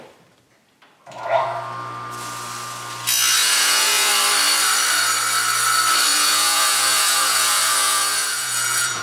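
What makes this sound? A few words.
tile saw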